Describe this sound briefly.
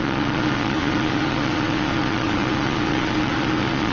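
Lawn-Boy walk-behind mower's small gasoline engine running steadily at one even speed, sounding healthy now that it has fresh gas.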